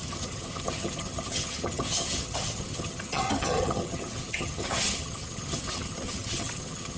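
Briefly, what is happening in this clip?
Fish soup boiling in a lidded stainless steel pot: a steady bubbling hiss dotted with many small pops and ticks.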